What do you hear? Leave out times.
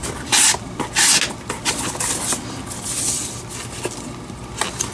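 Leather lace pulled and drawn through the lace holes of a baseball glove's web while it is being relaced: a run of quick rasping zips.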